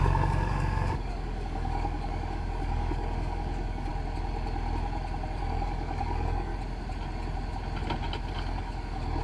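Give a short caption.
Heavy diesel engine running steadily.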